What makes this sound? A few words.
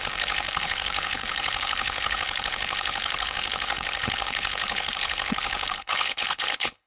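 camera shutter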